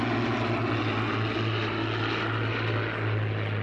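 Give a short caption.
Two Hawker Hurricanes' Rolls-Royce Merlin V12 piston engines droning steadily as the pair fly past in formation.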